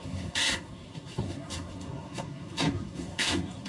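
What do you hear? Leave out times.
Mason's steel trowel scraping and knocking as cement plaster is worked onto a concrete ceiling and scooped from a mortar pan.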